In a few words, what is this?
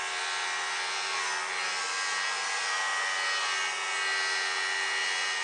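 power saw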